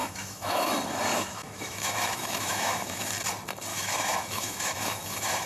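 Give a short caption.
Molded balls of coarse, gritty sand crushed and crumbled by hand, the grains crunching and pouring down onto the heap in a continuous gritty crackle that swells and eases with each squeeze.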